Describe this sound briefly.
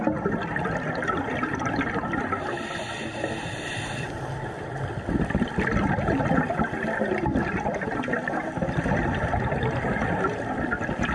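Underwater recording of scuba breathing: a continuous bubbling and gurgling of exhaled air from the divers' regulators.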